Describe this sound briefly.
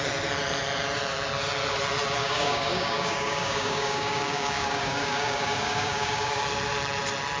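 Steady drone of propellers from an aircraft overhead, with a slowly shifting, phasing quality as it moves.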